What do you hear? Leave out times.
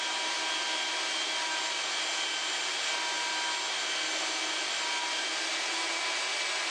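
Shop vacuum dust collector with a cyclone separator, running steadily.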